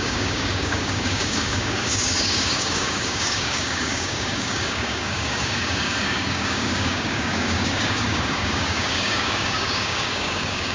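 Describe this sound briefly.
Double-stack intermodal container cars of a freight train rolling past at speed: a steady rumble of steel wheels on rail with clickety-clack over the joints.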